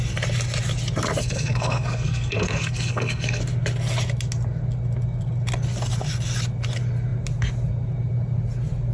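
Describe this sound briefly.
Small scissors snipping through a paper sticker, with paper rustling and being handled.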